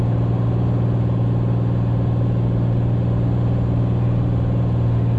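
Cessna 182T's Lycoming IO-540 six-cylinder engine and propeller droning steadily in flight, heard from inside the cabin as a constant low hum.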